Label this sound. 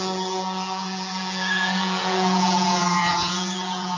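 car engine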